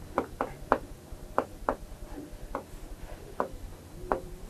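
Pen tip tapping and clicking against a writing board during handwriting: irregular, faint sharp clicks, a few per second.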